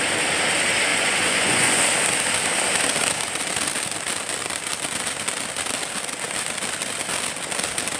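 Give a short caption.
Ground fountain firework (Standard Fireworks Peacock fountain) burning with a steady hissing rush of sparks.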